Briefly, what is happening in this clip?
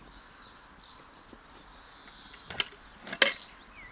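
Songbirds chirping and trilling.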